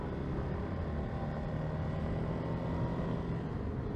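Yamaha Ténéré 700's parallel-twin engine running at a steady cruise, its even drone over a constant low rumble of wind and road noise.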